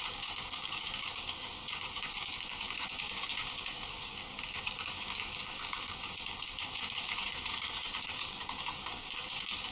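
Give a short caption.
Continuous fast typing on a 60% mechanical keyboard with Alps SKCM Salmon switches, a dense run of light key clicks with a few brief lulls.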